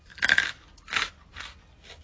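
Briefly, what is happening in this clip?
Chunks of chalky material being bitten and chewed close to the microphone.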